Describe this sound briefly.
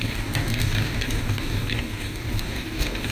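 Bike-mounted camera on a bicycle riding a rough country lane: a steady low rumble of wind and road noise, with constant small rattles and crackles as the camera shakes over the uneven tarmac.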